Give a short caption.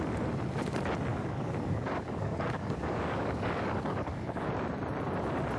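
Wind rushing over a moving phone microphone with city traffic going by, a steady loud noise with a low hum that comes and goes and a few short knocks.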